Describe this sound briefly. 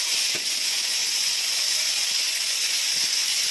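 Burning ground firework giving off a steady, loud hiss.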